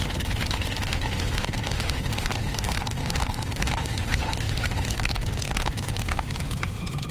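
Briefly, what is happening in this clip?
ASMR 'helicopter' trigger: hands rubbing rapidly over the microphone, making a loud, continuous whirring with a heavy low rumble and a fast, even pulse, much like a rotor.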